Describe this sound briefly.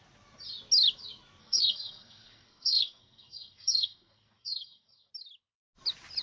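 White-eye (kecial) calling.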